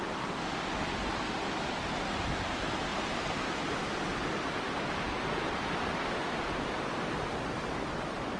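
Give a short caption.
Small mountain stream rushing and splashing over rocks in a steady, even rush of water.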